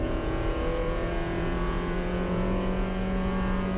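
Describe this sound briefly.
Porsche 944 race car's inline-four engine driven hard, heard from inside the cockpit: the note climbs with the revs and drops back sharply several times through the gears, over a steady low rumble.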